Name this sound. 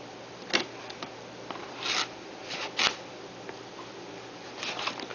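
cardboard box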